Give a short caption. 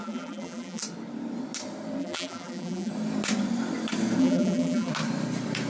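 About a dozen sharp clicks at uneven intervals, over a faint low hum.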